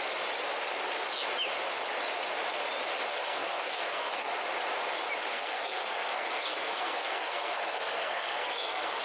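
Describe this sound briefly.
Outdoor ambience: a steady hiss broken by short runs of high, quick chirps.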